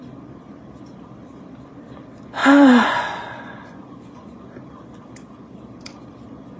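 A woman sighing once, about two and a half seconds in: a breathy, voiced exhale that falls in pitch and fades over about a second. A couple of faint ticks follow.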